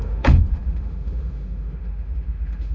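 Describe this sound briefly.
Steady low outdoor rumble for most of the stretch.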